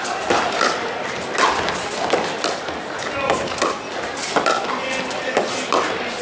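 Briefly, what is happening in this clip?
Pickleball rally.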